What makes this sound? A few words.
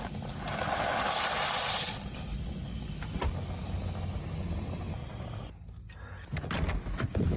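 pasta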